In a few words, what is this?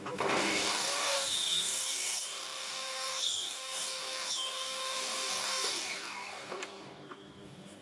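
table saw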